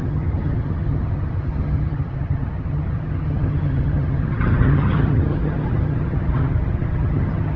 Mühlauhafen, Mannheim, Deutschland - Saturday morning in the harbour
A comparatively quit morning in the container harbour. Large container-harbour crane and associated machinery moving on the opposite side of the harbour basin. Containers being hauled on ships.The crane moving up and down along the quay. To the right motor vehicles passing over a bridge. Calls of Common Black-headed Gulls (Chroicocephalus ridibundus) can be heard calling as they fly around in the harbour. At 4 min in the recording the call of a Grey Heron (Ardea cinerea) and at 4 min 05 sec, the flight call of a migrating Tree Pipit (Anthus trivialis). Recorded with a Sound Devices 702 field recorder and a modified Crown - SASS setup incorporating two Sennheiser mkh 20